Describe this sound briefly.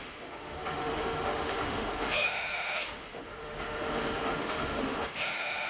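Hardinge Bridgeport VMC 760 XP3 vertical machining centre running with a steady hum and a constant whine.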